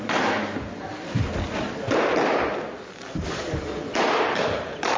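A series of sharp pops from pitched baseballs smacking into catchers' mitts, each echoing in a large hall, the loudest about one and a half seconds in.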